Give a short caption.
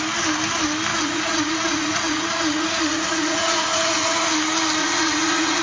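Vitamix blender motor starting up.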